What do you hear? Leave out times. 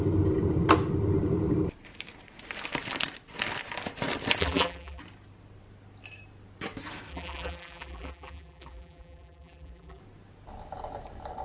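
Clicks and knocks of an electric kettle and kitchenware being handled on a countertop.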